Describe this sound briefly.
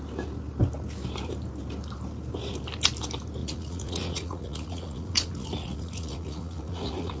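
A person chewing and swallowing mouthfuls of fufu and vegetable soup: soft chewing and wet mouth noises with scattered sharp smacks and clicks, a few of them much louder.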